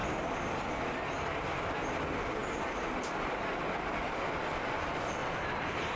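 Metro train running at speed through a tunnel, heard from inside the car: a loud, steady rush of wheel-on-rail noise with a faint steady hum of tones through it.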